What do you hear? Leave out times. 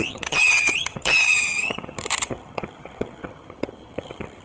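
Two Vulcan Saturn Missile 300-shot batteries firing together.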